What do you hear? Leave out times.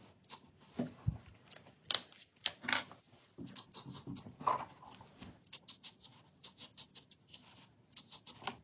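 Marker tip scratching across paper in quick, irregular strokes while colouring and hatching.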